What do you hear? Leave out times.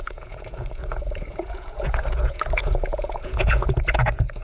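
Muffled underwater water noise heard through a submerged action camera's housing.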